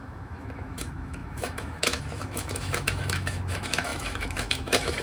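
Scissors snipping through clear transfer tape carrying adhesive vinyl lettering. The snips are faint, sharp and spaced irregularly, a handful of them through the stretch, over a low steady room hum.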